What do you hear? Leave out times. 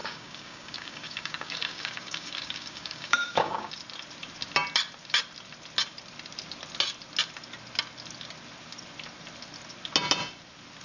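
Slices of fatback frying in grease in a cast-iron skillet, a steady sizzle with scattered sharp pops and clicks. A fork scrapes and clinks against the pan as the pieces are turned.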